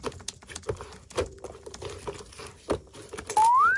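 Pink slime squeezed and stretched by hand, giving a run of sticky clicks and pops. About three and a half seconds in, a loud whistle-like tone glides upward for about half a second.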